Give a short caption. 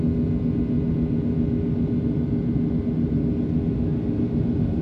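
Steady cabin drone of a jet airliner in flight: engine hum and rushing airflow, with a faint high whine.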